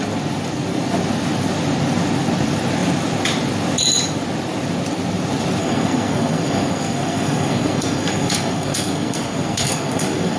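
Sliced mushrooms and shallot frying in a pan, a steady sizzle with scattered clicks of stirring. A short high tone sounds about three and a half seconds in.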